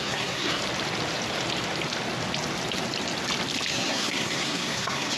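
Spring water falling in a thin stream from a pipe spout and splashing onto rocks, with a plastic bottle being filled under it: a steady, quiet splashing with scattered light drips and clicks.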